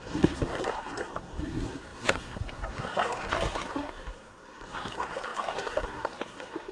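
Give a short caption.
River water splashing and sloshing in irregular surges.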